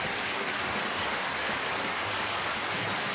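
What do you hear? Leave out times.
Studio audience applauding steadily, a dense, even wash of clapping.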